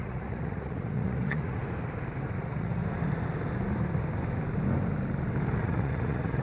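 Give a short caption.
Steady engine and road noise from riding a vehicle through town traffic.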